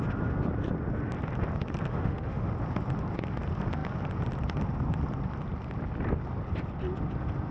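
Wind buffeting the microphone of a rider on an electric motorcycle moving through heavy rain: a steady loud rumble with scattered raindrop taps.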